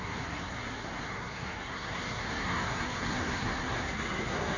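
Rough sea breaking and splashing against shoreline rocks: a steady rushing surf that swells louder a couple of seconds in.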